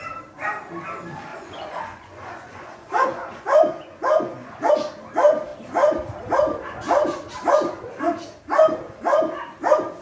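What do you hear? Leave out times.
A dog barking.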